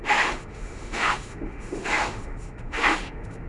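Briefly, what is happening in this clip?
Hand-milking a cow.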